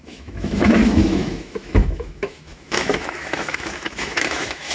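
Handling noise from a phone being moved about: irregular rustling and scraping, with a sharp knock about two seconds in.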